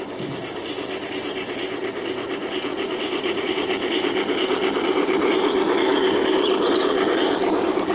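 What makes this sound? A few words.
model train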